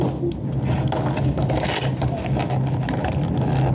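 Small plastic packaging being handled: a dense run of crinkling and clicking as a miniature toy is popped out of its packaging, over a steady low hum.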